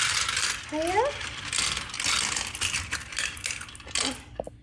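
Plastic marble-run toy clattering: a dense run of quick rattling clicks of hard pieces knocking together, thinning out about four seconds in. A short rising squeak-like sound comes about a second in.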